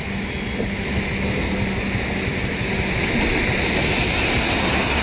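Heavy floodwater rushing, a dense steady rush that fades in and builds gradually, with a faint low hum underneath.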